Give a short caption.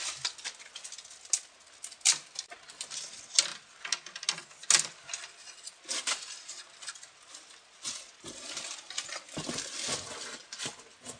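Branches rustling and snapping, with crunching dry leaves and footsteps on rock: many irregular sharp cracks over a rough, rustling hiss.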